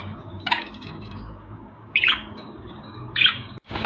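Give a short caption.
Exhibition budgerigars chirping and chattering in short, repeated bursts of high calls.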